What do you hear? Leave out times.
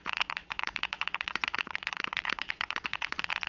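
Fast, steady typing on a TKD Cycle 8 tenkeyless mechanical keyboard with Epomaker Jade Blossom switches and PBTFans Ronin PBT keycaps, built in the all-foams O-ring gasket configuration.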